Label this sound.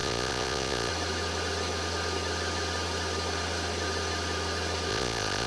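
3D printer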